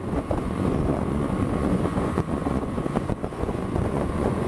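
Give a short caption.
Heavy wind noise on the microphone over a BMW G 310 GS's single-cylinder engine cruising at around 60 mph.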